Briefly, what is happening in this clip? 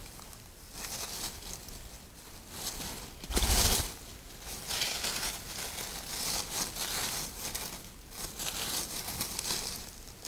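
Dry leaves and bedding rustling and crackling in irregular bursts as a European badger moves about in the litter at its sett entrance.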